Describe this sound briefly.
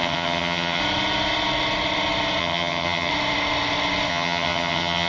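Yamaha Tracer 900's three-cylinder engine running as the motorcycle rides along, its note rising and falling with the throttle.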